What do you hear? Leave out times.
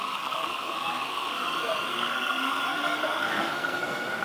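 Taiwan Railway EMU600 electric multiple unit accelerating away from a station: its traction motors whine, rising in pitch as it gathers speed, loud as the cars pass.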